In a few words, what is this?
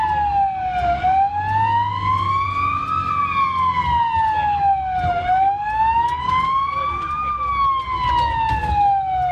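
ambulance siren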